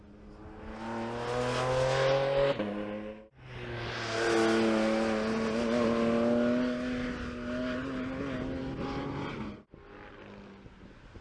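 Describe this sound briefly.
2022 Porsche 718 Cayman GT4 RS's 4.0-litre flat-six engine revving hard through the gears in several separate passes, each climbing in pitch and loudness before breaking off abruptly.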